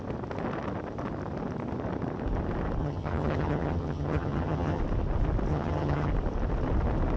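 Wind buffeting the microphone of a bike-mounted Cycliq camera while riding, a steady rushing noise that includes road noise. The low rumble grows heavier about two seconds in.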